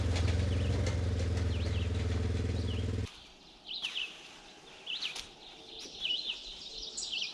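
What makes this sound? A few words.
UTV engine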